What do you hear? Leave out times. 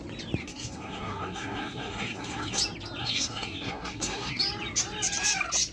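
Domestic chickens clucking over a steady low hum.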